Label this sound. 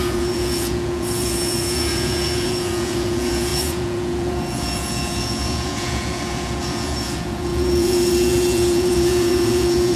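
table saw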